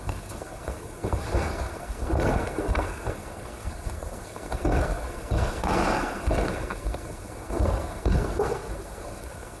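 Irregular thuds and slaps of bodies hitting tatami mats as aikido practitioners are thrown and take breakfalls, with footsteps on the mats between. The loudest impact comes about six seconds in.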